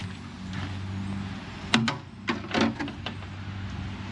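A steady low hum over a faint hiss, with four sharp knocks about two to three seconds in, as the tanker delivery gear is handled.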